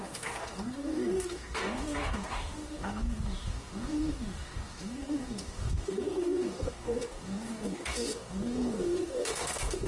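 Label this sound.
pigeon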